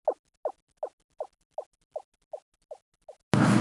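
A shouted word repeating as a fading echo from a delay effect, about three repeats a second, each fainter until they die away. A faint hiss comes in near the end.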